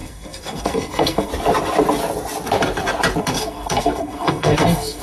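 Metal slotted spatula scraping and tapping against a nonstick frying pan as a pancake is worked loose and flipped: a run of short scrapes and clicks, loudest near the end.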